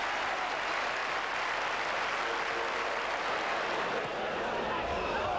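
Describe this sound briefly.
Football stadium crowd cheering and applauding a penalty goal just scored, a steady wash of crowd noise with faint voices in it.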